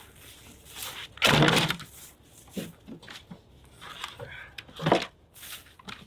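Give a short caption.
Scattered wooden knocks and thuds of green logs being lifted off a hand cart and set down on a log stack.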